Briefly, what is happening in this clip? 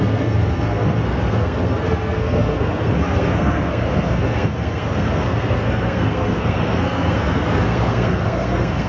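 Heavy missile-launcher transport vehicles driving past: a steady, loud, low engine rumble that runs without a break.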